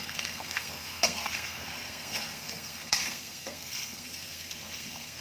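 A metal spatula stirring and turning sliced squash and ground beef in an aluminum wok, scraping and clacking against the pan a few times, with the food sizzling underneath.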